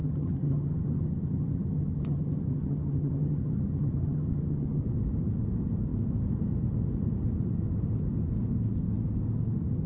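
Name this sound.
vehicle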